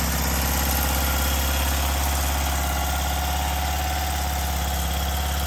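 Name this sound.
motorcycle engine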